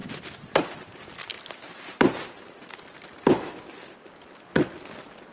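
An axe striking the trunk of a tall dead tree in a steady run of sharp blows, roughly one every second and a quarter. The blows test the tree's soundness by shaking its cracked, loose top, the mark of a widowmaker.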